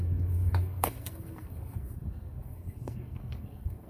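A pitched baseball popping into the catcher's leather mitt: one sharp crack about a second in, over a low rumble.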